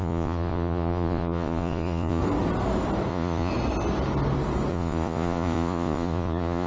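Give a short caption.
Steady low rumble of road traffic.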